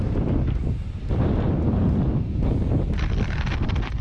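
Wind buffeting the microphone: a loud, low rumbling noise with no clear pitch that eases briefly about a second in and then comes back.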